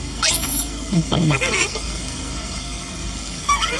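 Baby monkeys making a few short high-pitched squeaks and calls, with one sharp, quickly rising and falling squeal about half a second in.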